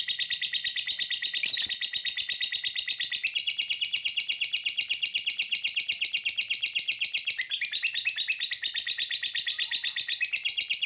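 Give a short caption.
Lovebird 'ngekek panjang': one long, unbroken chattering trill of rapid, shrill, repeated notes.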